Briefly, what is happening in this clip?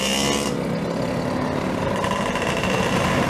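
A stream of motor scooters riding past at low speed, their engines buzzing, with the pitch rising and falling as they go by.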